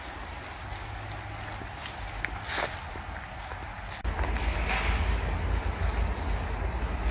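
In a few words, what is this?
wind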